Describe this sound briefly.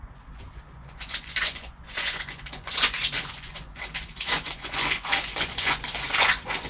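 A trading-card pack's wrapper being torn open and crinkled in gloved hands.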